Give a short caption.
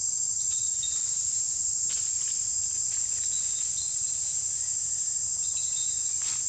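A steady, high-pitched insect chorus, unchanging in pitch or level, over a low rumble, with a few faint clicks.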